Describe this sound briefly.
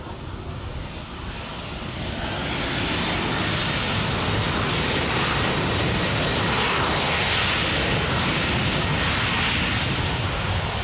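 Boeing 737-800 jet engines (CFM56-7B turbofans) running as the airliner moves slowly along the runway.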